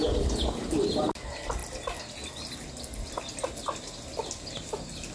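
Low, soft clucking of a hen with her chicks, cut off sharply about a second in. Faint, scattered short chirps follow.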